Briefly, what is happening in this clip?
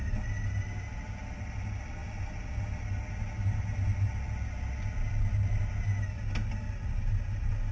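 Honda Gold Wing GL1800 on the move: its flat-six engine runs under a heavy, uneven low rumble of wind and road noise on a camera mounted low beside the front wheel.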